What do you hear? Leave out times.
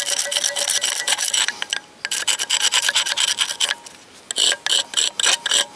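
A hand-held metal tool scraping burnt mould residue and casting crust off a freshly cast cannon barrel, in quick rasping strokes.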